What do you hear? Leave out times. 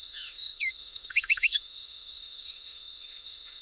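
Nature ambience: scattered short bird chirps, and a steady, evenly pulsed high trill of insect-like chirping.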